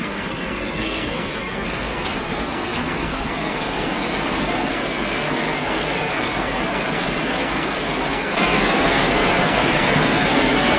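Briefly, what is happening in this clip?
Steady rushing noise of muddy floodwater torrents, with heavy rain in the first part.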